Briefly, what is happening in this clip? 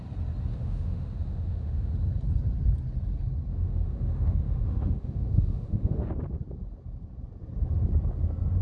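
Car running along the road, heard from inside the cabin.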